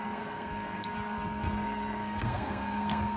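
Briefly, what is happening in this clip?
Rear-loader garbage truck working a recycling pickup: the engine runs steadily with a constant whine above it while recyclables are dumped into the hopper, with repeated loud clattering crashes.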